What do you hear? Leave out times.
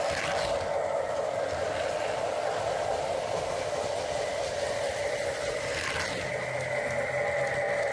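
Lionel O gauge model train rolling on three-rail tube track, its wheels making a steady mechanical rumble.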